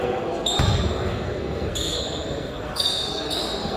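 Basketball sneakers squeaking on a hardwood gym floor: three short, high squeaks, with a basketball thudding on the floor about half a second in. Voices carry through the hall underneath.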